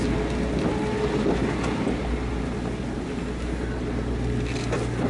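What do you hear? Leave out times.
Quayside harbour ambience with moored fishing boats: a steady low mechanical hum.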